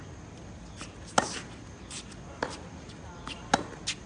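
Tennis balls being struck by rackets and bouncing on a hard court during a baseline groundstroke rally. Two loud, close racket hits come about two and a half seconds apart, one in the first half and one near the end, with fainter hits and bounces from the far end between them.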